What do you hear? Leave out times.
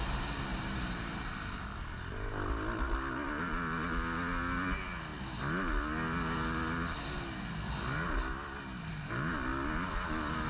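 Motocross bike engine racing, revving up and down over and over as the throttle opens and closes through gear changes, heard close from a helmet-mounted camera.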